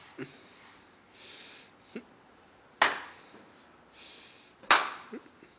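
Two sharp smacks about two seconds apart, with soft rustles and puffs of breath between them, then a short vocal cry that rises and falls near the end.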